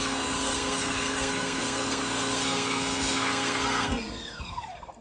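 Pressure washer (water blaster) running steadily, its jet aimed into the lawn soil to dig a post hole. About four seconds in the motor winds down with a falling whine.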